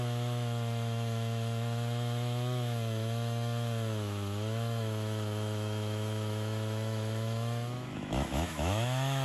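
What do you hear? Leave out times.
Ported Homelite Super XL Auto two-stroke chainsaw running at full throttle, ripping lengthwise down a firewood round to split it, throwing long chips.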